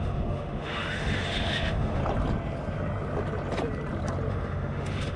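Steady low rumble of a boat with wind buffeting the microphone, while an overhead jigging reel is cranked in against a hooked fish.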